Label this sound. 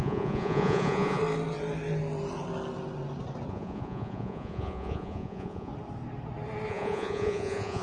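race car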